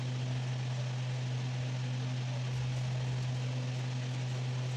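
Steady low hum with an even hiss behind it, unchanging throughout, with no distinct events.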